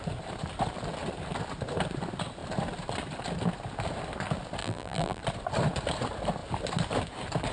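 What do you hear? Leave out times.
Hooves of a pack train of horses and pack animals walking over a rocky trail, many irregular clops and knocks as shod hooves strike stone and packed dirt.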